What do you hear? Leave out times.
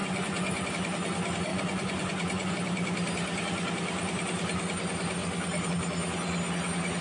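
Large vertical band sawmill running and ripping a big trembesi (rain tree) log into a slab: a loud, steady machine hum with the continuous rasp of the blade in the wood.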